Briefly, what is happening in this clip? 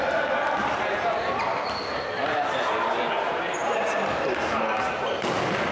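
Rubber dodgeballs thrown, hitting and bouncing on a hardwood gym floor, a few sharp knocks standing out, under indistinct shouts and chatter from the players, all echoing in a large sports hall. Short high squeaks, such as sneaker soles make on the wooden floor, come through now and then.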